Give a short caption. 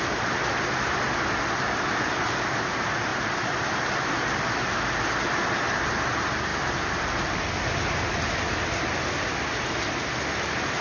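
Heavy rain falling steadily, an even hiss of downpour on the street, cars and roofs.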